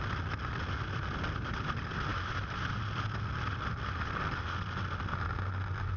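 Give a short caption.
Freefall wind rushing over a GoPro HERO3 Black camera: a loud, steady rush with a whistling band.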